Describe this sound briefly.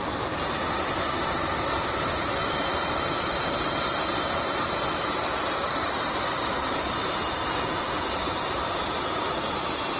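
Antonov An-124 freighter taxiing, its four D-18T turbofan engines running at taxi power: a loud, steady jet rush with high whines over it.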